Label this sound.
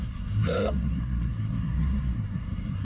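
SUV engine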